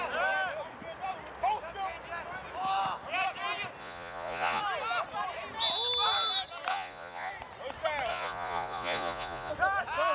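Several men shouting and calling out on a football field. About five and a half seconds in, a referee's whistle blows once, a single steady high note lasting just under a second, which ends the play.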